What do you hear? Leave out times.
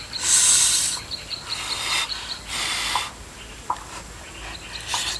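A man eating with chopsticks: chewing and mouth sounds.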